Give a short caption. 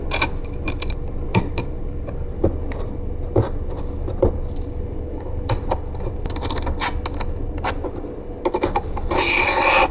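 Hand work on Voron Trident 3D printer kit parts: scattered light clicks and clinks of small hardware being handled, with brief noisy rubbing and scraping passages.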